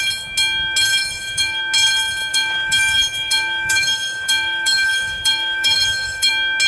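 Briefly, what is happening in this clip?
Classic mechanical level-crossing warning bell ringing in quick, even strokes as the crossing's flashing lights signal an approaching train.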